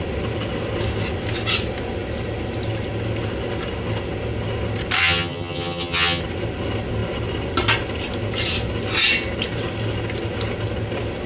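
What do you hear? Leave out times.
Metal ladle clinking and knocking against stainless steel pots now and then as chicken pieces in sauce are spooned from one pot into another, paper-lined one, over a steady low hum.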